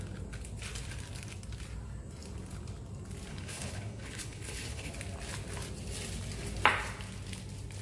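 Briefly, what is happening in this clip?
A plastic bag crinkling and rustling as the flat of a cleaver presses a banana flat inside it on a wooden cutting board.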